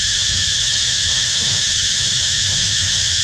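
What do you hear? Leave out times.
Steady chorus of insects, a dense high-pitched hiss that never lets up.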